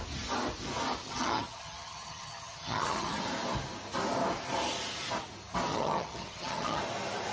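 Numatic Henry cylinder vacuum cleaner running with its crevice tool sucking along the edges of carpeted stairs. The suction noise keeps changing as the nozzle is pressed into and drawn along the carpet, dulling for about a second near the start.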